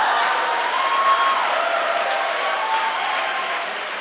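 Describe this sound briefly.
Congregation applauding in a large hall.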